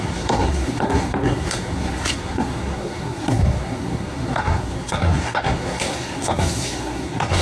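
Large butcher's knife cutting through a goat leg on a wooden chopping block, the blade knocking sharply and irregularly against the wood about twice a second. A short hiss near the end.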